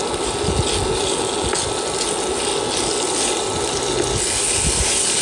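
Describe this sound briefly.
Chicken pieces sizzling as they fry in oil in a nonstick pan, steady throughout, with a few sharp clicks of the spoon against the pan.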